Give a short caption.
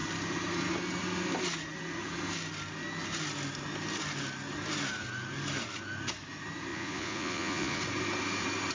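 Electric centrifugal juicer motor running.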